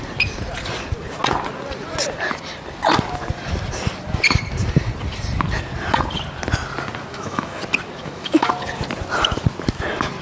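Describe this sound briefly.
Tennis balls being hit back and forth on a hard court.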